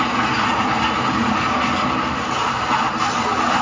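HO scale model coal train of hopper cars running steadily along the track.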